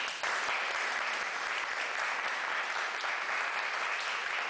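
Audience applauding at the end of a talk, breaking out suddenly just after the last words and continuing steadily.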